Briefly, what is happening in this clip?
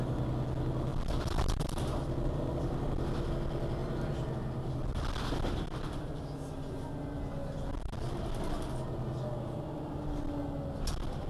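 Mercedes-Benz Citaro city bus's rear-mounted engine idling steadily while the bus stands still.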